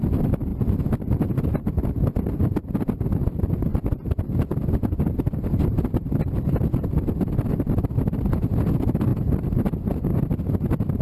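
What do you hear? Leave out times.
Steady wind buffeting on the microphone and road noise in an open-top Honda S2000 roadster at highway speed, with the four-cylinder engine's hum faintly underneath.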